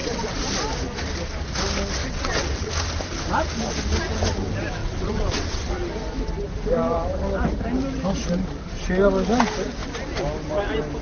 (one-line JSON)
{"title": "Neukölln, Berlin, Deutschland - bags and money", "date": "2010-10-12 13:29:00", "description": "plastic bags and money at maybachufer market", "latitude": "52.50", "longitude": "13.42", "altitude": "39", "timezone": "Europe/Berlin"}